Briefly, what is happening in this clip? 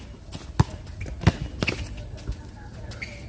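Basketball dribbled on a hard outdoor court: many sharp, irregular bounces throughout.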